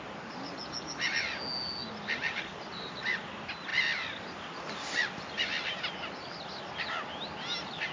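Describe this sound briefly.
Several birds calling and chirping, short separate calls scattered throughout, over a steady faint background hiss.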